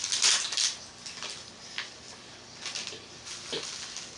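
Small clear plastic packaging bag crinkling as it is handled, a cluster of loud crackles in the first second, then scattered softer rustles.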